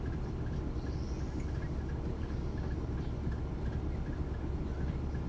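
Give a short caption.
Caterpillar C13 ACERT diesel engine of a 2009 NABI 416.15 (40-SFW) transit bus running, heard from the rear seats close to the engine as a steady, deep rumble. A faint regular ticking sits above it.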